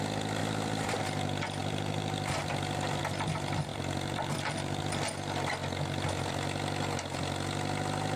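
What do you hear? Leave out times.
Old tractor-loader's engine idling steadily while still warming up, with a few scattered short clicks and knocks.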